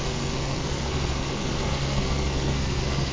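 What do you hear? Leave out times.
Helicopter in flight heard from inside the cabin: a loud, steady drone of engine and rotor with a constant low hum.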